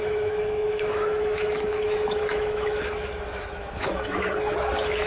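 Small stream ambience: faint running water and a low rumble, with a few light clicks of handling and a steady mid-pitched hum under it all.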